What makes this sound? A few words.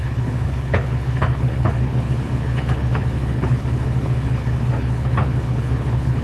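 hum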